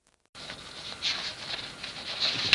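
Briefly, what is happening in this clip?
A sheet of paper rustling and crinkling as it is handled and held up.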